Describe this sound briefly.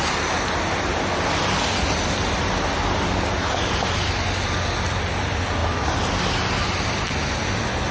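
Steady rushing roar of passing road traffic, mixed with wind on the microphone, with a faint low engine hum underneath.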